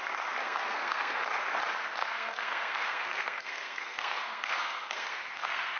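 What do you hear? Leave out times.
Spectators applauding steadily in a sports hall, a dense clatter of many hand claps that greets a won point.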